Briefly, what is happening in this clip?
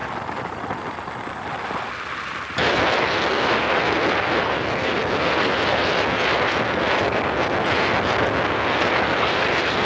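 Wind buffeting the microphone while travelling along a road.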